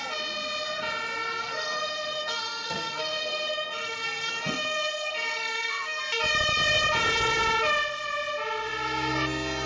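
German fire engine's two-tone siren sounding, alternating high and low about every half second. About six and a half seconds in, a loud rushing burst lasts about a second and a half.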